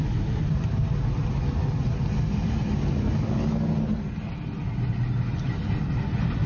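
Pickup truck's engine and road noise heard from inside the cab while driving, a steady low rumble.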